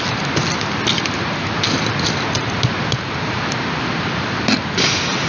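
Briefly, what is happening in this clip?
A few sharp clicks and knocks over a steady hiss.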